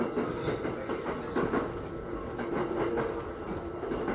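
E129 series electric train running, heard from inside the car: wheels clacking over rail joints, with a steady hum from the running gear.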